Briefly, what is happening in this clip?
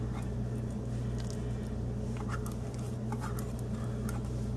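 Soft squishing and faint scraping as a silicone spatula scoops thick mayonnaise out of a metal measuring cup and onto pasta in a glass bowl, a few light scattered clicks. A steady low hum runs underneath.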